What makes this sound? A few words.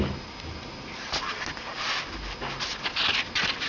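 paper booklet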